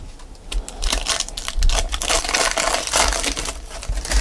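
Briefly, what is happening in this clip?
Foil trading-card pack wrappers (2016 Panini Select Football) being torn open and crumpled by hand, crinkling and tearing in irregular bursts, with the cards handled in between.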